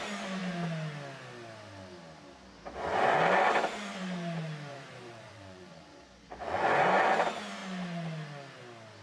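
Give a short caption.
Toyota Voxy ZRR80W's 2.0-litre four-cylinder engine free-revving through a BLITZ NUR-SPEC OVAL Ti quad-tip stainless and titanium exhaust.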